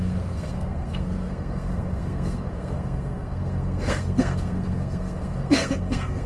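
Steady low machine hum, with a few brief rustles and snaps about four and six seconds in as tomato vines are handled.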